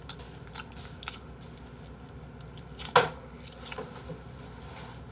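Close-up mouth sounds of eating a buffalo chicken wing: wet chewing and small lip smacks, with one sharper smack about three seconds in.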